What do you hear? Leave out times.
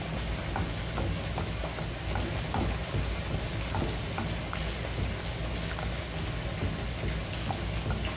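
Spatula stirring a thick cheese sauce in a pot, cheddar cheese spread being melted into a white sauce, with wet scraping and clicking strokes.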